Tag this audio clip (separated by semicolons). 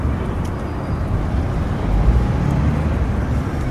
Street; City; Country; Traffic; Highway